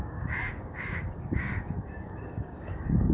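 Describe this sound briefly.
Crows cawing over and over in short runs of two or three calls.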